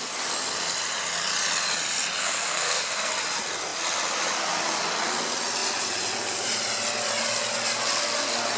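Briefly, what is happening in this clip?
Engines of vintage and modern John Deere tractors running as they drive past one after another, the sound swelling and fading with each pass.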